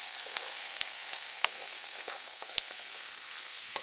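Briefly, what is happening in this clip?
Diced onion and bell pepper sizzling in oil in a non-stick frying pan, with a wooden spatula ticking and scraping against the pan as it stirs.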